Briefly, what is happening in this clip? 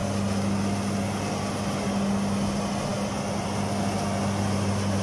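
Kubota DC-68G combine harvester's diesel engine running steadily under load as the rubber-tracked machine labours through deep, soft mud, a constant low hum.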